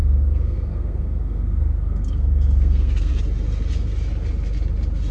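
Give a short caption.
Steady low rumble of a car's idling engine heard inside the cabin, with brief rustles of paper food packaging and chewing now and then.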